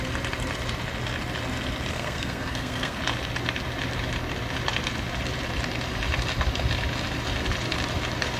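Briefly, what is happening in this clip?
Burning brush and grass crackling and popping over a steady rush.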